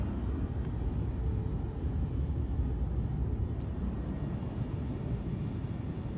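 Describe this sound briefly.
Steady low outdoor rumble of background noise, with no distinct event standing out.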